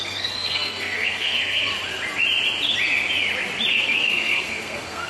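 Small birds chirping and singing, several overlapping calls made of quick rising and falling notes, busiest through the middle.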